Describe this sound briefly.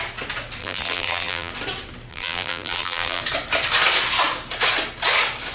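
A rubber balloon being twisted and handled into a balloon animal: a dense, irregular run of rubbery squeaks and rubbing.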